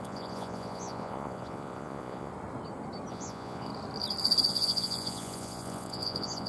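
An insect trilling in two high, rapidly pulsing bursts, the first about three and a half seconds in and the second near the end, over a steady background hiss.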